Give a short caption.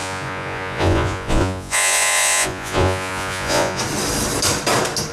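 Knocks and clatter of a metal springform tin being slid onto and off the wire rack of an AEG oven, with the oven door handled open.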